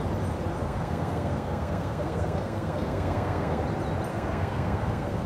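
Steady outdoor background noise, an even low rumble, with a few faint short high chirps.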